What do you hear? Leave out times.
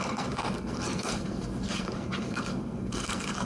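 Small scissors cutting through a folded sheet of paper.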